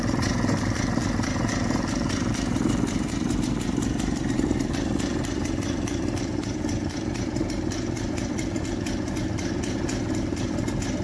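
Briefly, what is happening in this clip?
Stihl 090G two-man chainsaw's large single-cylinder two-stroke engine idling steadily, a rapid even beat of firing strokes.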